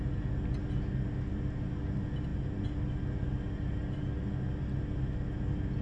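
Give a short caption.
Two light clinks of tableware.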